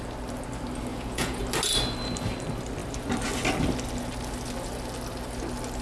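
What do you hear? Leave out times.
Pepper-crusted steak sizzling in olive oil in a sauté pan: a steady hiss over a low hum.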